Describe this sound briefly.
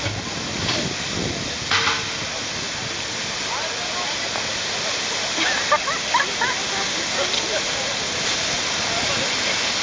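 Large public fountain splashing in a steady rush of falling water, with people talking faintly in the background and a few short sharp clicks.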